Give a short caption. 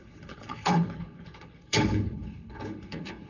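Screwdriver clicking and knocking on the metal retaining clips and pivot pin of a 1962 Volkswagen Type 2's parking brake handle as they are pried off and pushed out. A handful of short, sharp metal clicks and knocks.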